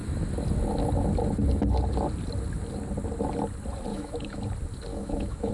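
Canoe paddling: a wooden paddle pulling through the water, with water sloshing along the canoe's hull over a low rumble. A single sharp knock about one and a half seconds in is the loudest sound.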